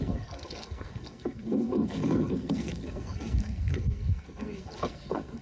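Rowboat under way with wooden oars pulling through the water: uneven splashing and swishing of the blades, with a few short knocks from the oars in their metal oarlocks.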